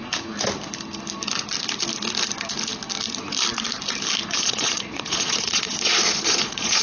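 Trading card pack wrapper being torn open and crinkled in the hands: a dense run of sharp crackles, loudest about three and a half seconds in and again around six to seven seconds.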